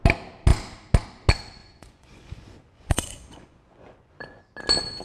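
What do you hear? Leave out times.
Hammer tapping a metal tool held against a Woodruff key to seat it in the crankshaft keyway.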